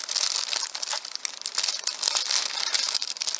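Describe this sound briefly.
Paper and plastic packaging crinkling and rustling as it is handled, a dense run of small crackles.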